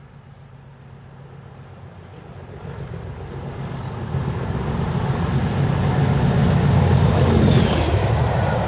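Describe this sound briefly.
English Electric Class 37 diesel locomotive 37403 approaching at speed and passing under power, thrashing.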